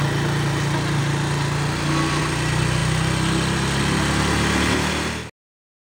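Motorcycle engine running steadily while riding at low speed. The sound cuts off suddenly about five and a half seconds in.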